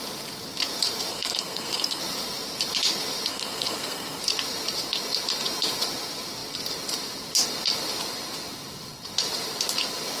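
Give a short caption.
Irregular light clicks and taps of a metal spoon scooping thick sauce out of a container, over a faint steady hiss.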